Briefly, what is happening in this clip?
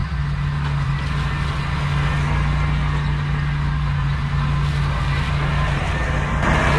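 Ventrac compact tractor's engine running steadily under work.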